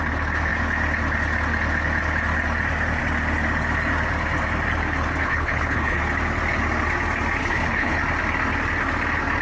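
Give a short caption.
1989 M998 Humvee's 6.2-litre V8 diesel engine idling steadily.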